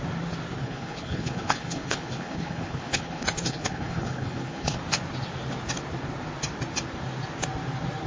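Metal utensil clinking and scraping against a stainless-steel steamer pot and its tray: scattered sharp clicks, a dozen or more, over a low steady hum.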